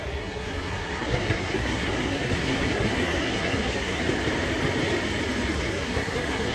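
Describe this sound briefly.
LIRR M7 electric multiple-unit train pulling slowly into a station: wheels rumbling on the rails with knocks over the joints.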